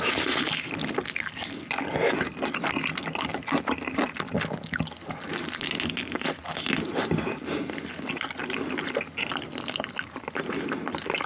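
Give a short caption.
Close-miked eating sounds: wet chewing and crunching, with bites into a seasoned chicken drumstick and gloved hands handling the food.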